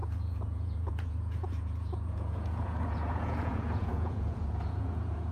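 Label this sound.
chicken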